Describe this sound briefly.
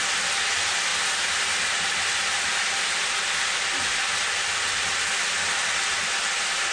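Chayote pieces sizzling steadily as they fry in a pan over a wood fire.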